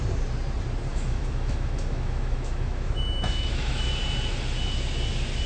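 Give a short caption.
Double-decker bus engine idling at a stop, heard from on board.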